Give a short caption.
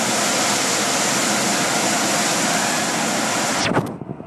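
Car wash air dryer blowers running with a loud, steady rush of air.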